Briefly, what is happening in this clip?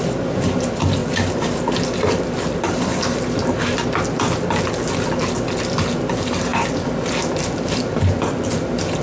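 Chopsticks clicking and scraping against a stainless steel mixing bowl as a wet mackerel-and-onion salad is tossed, with soft wet mixing sounds.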